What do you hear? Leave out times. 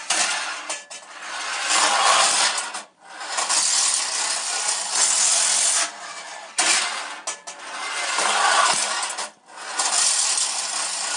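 Tin wind-up toy.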